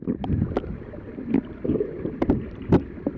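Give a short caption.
Sea water splashing and churning around a swimming baby elephant at the surface.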